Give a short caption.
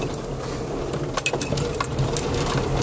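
Car driving slowly over a rough, rutted dirt road, heard from inside the cabin: a steady engine and road rumble with frequent rattles and clicks as it bounces over the bumps.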